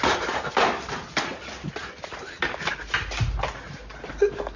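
Hurried footsteps, about two to three sharp steps a second, with a low rumble about three seconds in.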